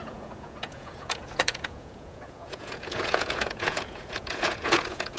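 Small pieces of cast lead (sprue cut-offs and buckshot) clicking and clinking together as they are handled, a few scattered clicks at first and a denser run of clinks in the second half.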